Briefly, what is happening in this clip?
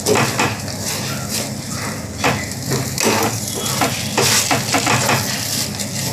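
Steel spatula scraping and knocking against a pan while stirring and breaking up thick semolina as it cooks, with a soft sizzle.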